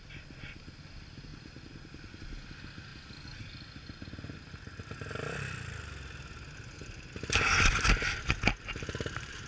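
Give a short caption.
Yamaha Sniper motorcycle engine running at road speed, with wind and road noise on the mounted camera.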